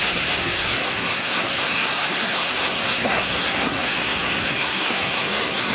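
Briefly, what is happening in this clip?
Steam train running: a steady hiss of steam mixed with the rolling noise of the carriages on the rails, with the occasional faint click.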